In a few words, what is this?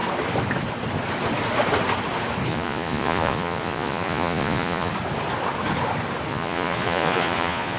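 sea waves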